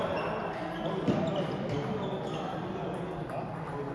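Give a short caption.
Table tennis rally: a plastic ball clicking off paddles and the table in an irregular series of sharp taps, over the chatter of voices in a large hall.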